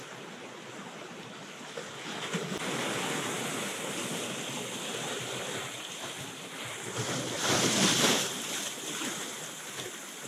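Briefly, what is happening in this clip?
Sea surf washing and breaking over a rocky shore, with wind buffeting the microphone.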